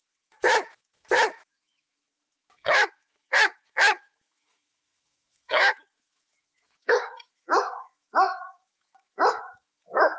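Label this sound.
dog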